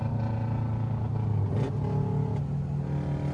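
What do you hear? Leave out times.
Subaru flat-four cars running at highway speed alongside, heard from inside a car, with a steady engine drone.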